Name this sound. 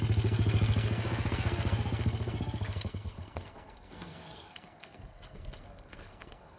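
motorcycle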